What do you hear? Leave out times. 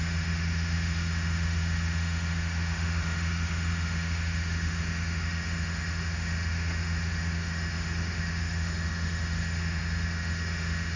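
Combine harvester's engine running steadily under load while it cuts rice, a continuous low hum.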